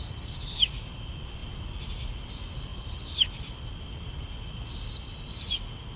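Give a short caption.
Steady high-pitched insect drone.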